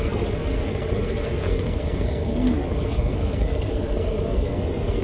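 Vehicle engines idling in the background: a faint, steady low rumble and hum.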